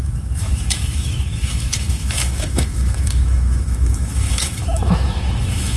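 Hand pruning shears snipping through plant stems, about five sharp clicks at irregular intervals, the loudest a little past four and a half seconds in, as a floppy perennial is cut back hard.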